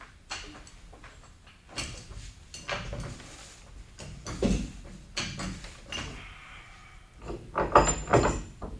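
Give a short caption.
Hand tools knocking and clanking against the steel housing of a sweeper attachment as its brush bolts are worked with a long-handled wrench.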